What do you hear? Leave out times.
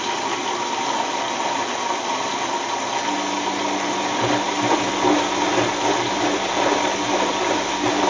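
Bosch Maxx 6 (WAE24063GB) front-loading washing machine mid-wash: water rushing and sloshing in the drum.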